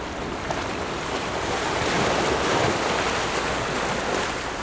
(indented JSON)
{
  "title": "萊萊地質區, Gongliao District - waves",
  "date": "2014-07-29 18:19:00",
  "description": "Rocks and waves\nZoom H6 MS+ Rode NT4",
  "latitude": "25.00",
  "longitude": "121.99",
  "timezone": "Asia/Taipei"
}